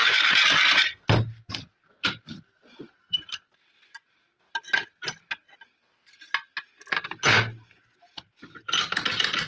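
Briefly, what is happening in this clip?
A flat file scraping back and forth along the edge of an AKM magazine held in a bench vise. The filing comes in several spells of quick strokes, with pauses between them that hold a few light knocks and clicks.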